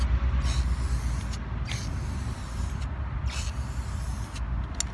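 Aerosol can of Rust-Oleum spray paint hissing in three short bursts as paint is sprayed into the letters, over a steady low rumble. Near the end a quick run of sharp clicks starts: the can's mixing ball rattling as it is shaken.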